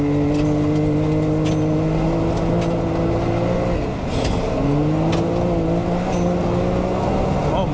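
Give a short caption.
Can-Am Maverick X3 Turbo RR's turbocharged three-cylinder engine pulling the side-by-side along a dirt track.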